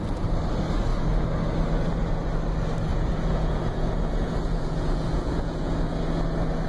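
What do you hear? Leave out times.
Steady engine and road noise heard from inside the cabin of a moving car.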